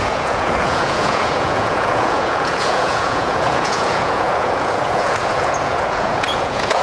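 Skateboard wheels rolling over a smooth concrete floor, a steady rolling noise with a few light clicks from the board.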